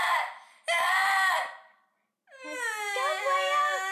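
A young girl screaming: two short, loud shrieks, a brief pause, then one long, high-pitched wail held steady from just past halfway.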